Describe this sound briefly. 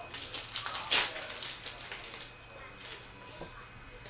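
Foil trading-card pack wrappers being torn open and crinkled, with cards and a cardboard box handled: scattered sharp crackles and snaps.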